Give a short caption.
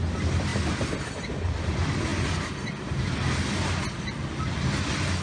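A freight train of open-top coal cars rolling past close by. Steel wheels run on the rails with a steady rumble and a regular, rhythmic clickety-clack as the wheelsets cross the rail joints.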